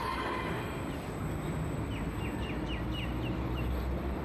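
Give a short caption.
Diesel freight locomotives (a 49 class leading BRM002) approaching with a container train.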